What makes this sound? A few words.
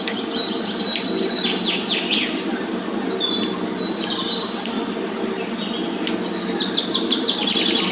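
birds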